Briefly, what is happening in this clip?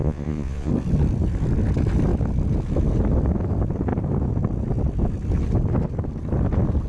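Wind buffeting the action camera's microphone over the rumble of mountain bike tyres on a rough dirt singletrack, with steady small rattles and knocks from the bike.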